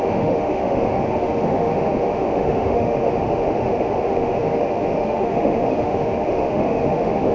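Shallow river rushing over rocks and a low weir: a steady, even rush of water.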